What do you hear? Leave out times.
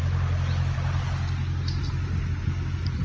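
Engine of a canal boat passing close by.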